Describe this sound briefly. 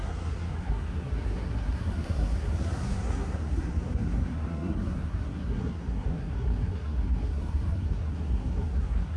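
Steady rumble of road traffic with people chatting around.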